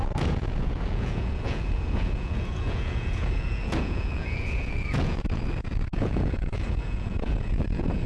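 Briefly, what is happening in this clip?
Fireworks display.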